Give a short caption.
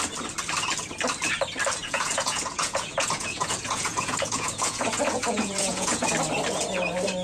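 Chickens in a coop, hens and chicks together, clucking, with dense small clicks and scratching throughout.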